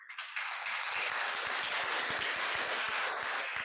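Audience applauding: many hands clapping together, swelling up within the first half second, holding steady, then dying away just before the end.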